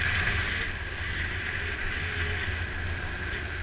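Mountain bike rolling along a paved path: steady tyre rumble and wind noise on the ride camera's microphone.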